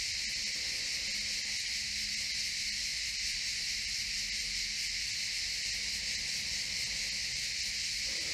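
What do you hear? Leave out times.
Cicadas in a steady, high-pitched droning chorus.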